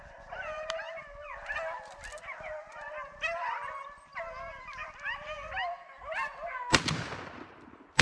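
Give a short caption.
A pack of rabbit dogs baying together on a rabbit's trail.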